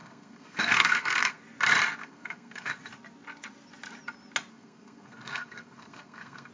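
Handling noise as a small plastic Lego truck is moved about on a wooden tabletop: two brief rubbing scrapes about a second and one and a half seconds in, then scattered light clicks and rubs.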